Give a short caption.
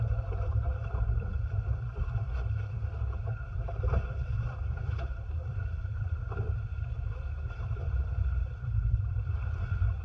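Wind buffeting the microphone and water rushing past the hulls of a Haines Hunter Tramp folding trimaran sailing fast through chop.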